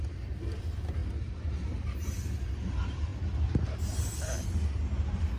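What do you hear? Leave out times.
Hand work on a Jeep engine's air intake: a screwdriver loosening the intake tube clamp and the rubber intake duct being pulled aside.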